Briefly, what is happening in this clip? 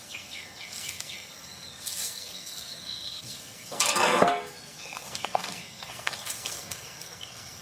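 Scattered rustles and clicks from live spiny lobsters being handled and tied to sticks with twine.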